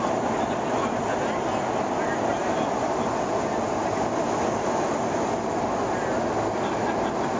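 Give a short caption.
Loud, steady drone of an aircraft cabin: engine and airflow noise, with no change in level, and voices faintly underneath.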